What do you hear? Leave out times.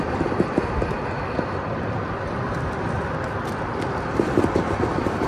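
Axial SCX6 1/6-scale RC rock crawler climbing rock: its electric motor and drivetrain running steadily.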